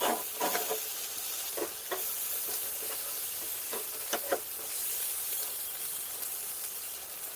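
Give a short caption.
Stuffed whole trout sizzling over lump charcoal on a small grill.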